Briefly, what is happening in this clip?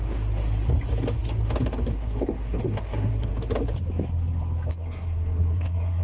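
Boat motor running steadily under way while trolling.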